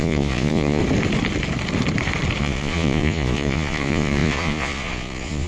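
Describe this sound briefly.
Steady wind noise on the microphone over the rolling rumble of a bicycle being ridden.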